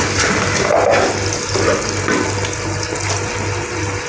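Boiled elbow macaroni tipped into a pot of frying vegetables, with a faint sizzle underneath. There is a sharp clatter against the pot at the start, two more knocks about a second in, and another a little past two seconds.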